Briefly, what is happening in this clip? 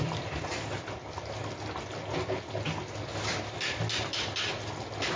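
Pan of thick pork curry simmering on the stove.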